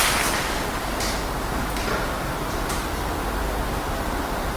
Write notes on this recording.
Listerning to recycling #WLD2018